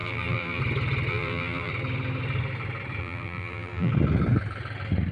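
Diesel tractor engine running steadily, with a few louder low bursts near the end.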